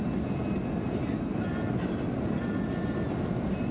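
Steady low rumble of a car driving on a snow-covered road, heard from inside the cabin, with a few faint short high squeaks over it.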